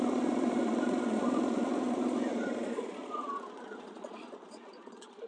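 Duromax XP16000iH inverter generator running steadily, then switched off about three seconds in, its engine winding down to a stop.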